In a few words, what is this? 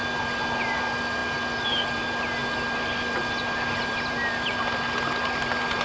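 gosling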